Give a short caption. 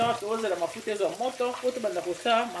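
Salted cod frying in hot oil, a steady sizzle, with a voice over it in several stretches.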